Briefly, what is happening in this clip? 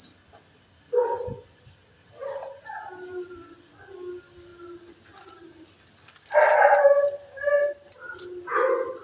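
Shelter dogs barking and howling in scattered calls.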